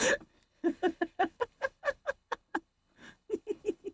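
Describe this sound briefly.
A person laughing hard in several long bouts of rapid, rhythmic ha-ha-ha pulses, with short pauses between the bouts.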